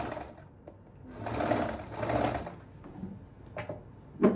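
Overlock sewing machine (serger) running for about a second and a half of stitching, then two sharp clicks near the end, the second one louder.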